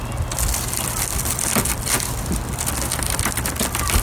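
Shattered car side-window glass crackling and crunching as it is worked loose, with irregular sharp ticks of small pieces breaking away.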